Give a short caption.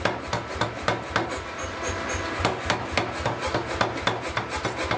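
Mechanical power hammer pounding a red-hot steel bar on its anvil die.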